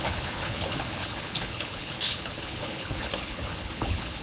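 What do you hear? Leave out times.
Steady hiss of light rain falling outdoors.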